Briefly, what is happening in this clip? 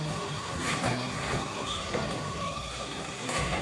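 Haunted-house attraction noise.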